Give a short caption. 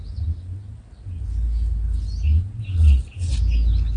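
Small birds chirping over a low rumble.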